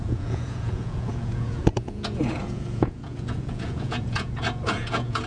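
Hand tools on a Jeep exhaust pipe at its clamped slip joint: two sharp knocks about two and three seconds in, then a run of quick metal clicks, about four a second, as the pipe is worked onto the joint. A low steady hum runs under the first half.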